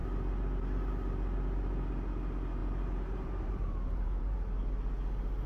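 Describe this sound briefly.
Peterbilt 379 truck's diesel engine running at low idle as the truck creeps forward at walking pace, heard from inside the cab as a steady low rumble.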